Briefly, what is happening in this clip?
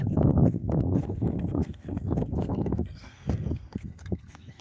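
Indistinct voices of people talking on and off, in short irregular bursts.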